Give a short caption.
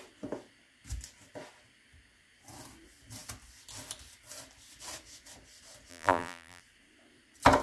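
Kitchen knife slicing through a head of green cabbage on a wooden cutting board, with irregular cuts and knocks of the blade on the board.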